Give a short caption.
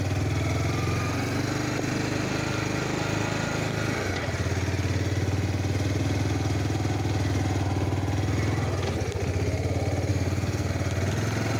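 Small off-road vehicle's engine running at a steady speed while riding.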